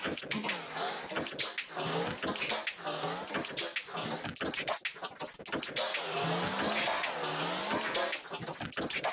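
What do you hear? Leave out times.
Garbled, alien-like vocal fragments made from a looped voice sample run through the Polyverse Comet reverb plugin, its reverb size, decay and pre-delay modulated in rhythm by an envelope follower driven by a drum groove, so the sound stutters and warbles in rapid chops.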